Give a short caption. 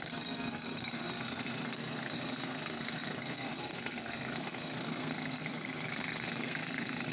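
Jackhammer breaking up the street surface at a roadworks site, hammering steadily.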